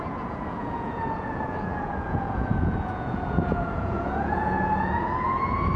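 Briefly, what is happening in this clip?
Fire apparatus sirens on an emergency response.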